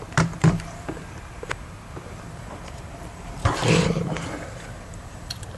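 Two sharp clicks in quick succession about half a second in, then a short rustling burst about four seconds in: a micro-USB cable plug being handled and pushed into the port on the back of an Apple TV.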